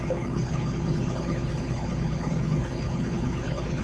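Engine of a pile-driving rig running steadily at idle, a low even hum, while the rig stands over the pile between hammer blows.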